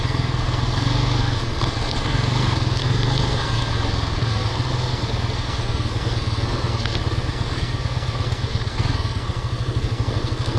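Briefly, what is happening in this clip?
Suzuki GSX-S150's single-cylinder engine running steadily as the bike is ridden along a rough dirt track, heard from the rider's seat, with scattered knocks and rattles as it goes over the bumps.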